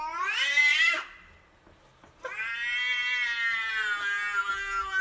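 Domestic cat meowing in two long, drawn-out, word-like calls. The first rises in pitch and breaks off about a second in. The second starts after a short pause and is held long and nearly level, dipping at its end.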